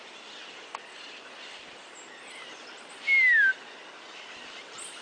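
A bird's single loud clear whistle, about half a second long, gliding down in pitch midway through, over a steady outdoor hiss of river ambience.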